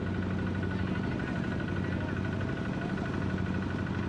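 Farm diesel engine idling steadily, with an even low hum.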